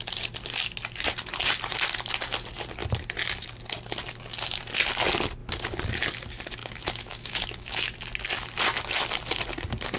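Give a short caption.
Basketball trading-card pack wrappers being torn open and crinkled by hand, in irregular bursts of rustling and crackling.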